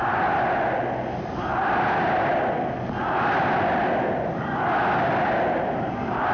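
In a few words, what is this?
crowd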